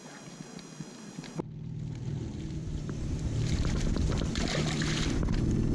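Hooked bass thrashing and splashing at the water's surface beside the boat, building up over the second half, over a steady low hum.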